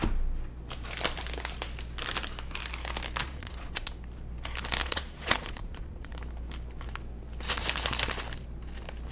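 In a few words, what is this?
food wrapper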